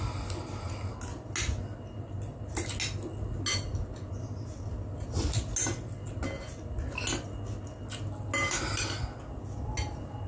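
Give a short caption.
A metal spoon and fork clink and scrape against a glass bowl of noodles and meatballs, with short clicks scattered throughout.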